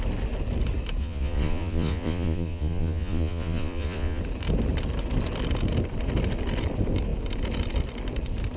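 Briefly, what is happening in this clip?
Mountain bike riding fast down a rough gravel trail, heard from a camera on the rider: wind rumbling on the microphone, tyres crunching over loose stones and a constant clatter of sharp rattling clicks from the bike.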